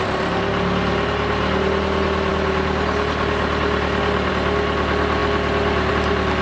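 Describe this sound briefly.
Forklift engine running steadily while it moves a loaded refrigeration unit onto a truck bed.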